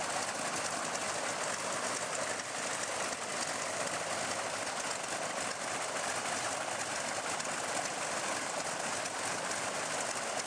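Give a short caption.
Boeing Stearman biplane's radial engine starting.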